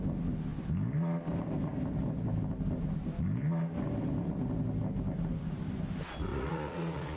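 BMW G80 M3 Competition's S58 twin-turbo inline-six revved repeatedly through a titanium Akrapovic exhaust in Sport Plus mode. Each blip climbs in pitch and falls back to idle, about every two seconds.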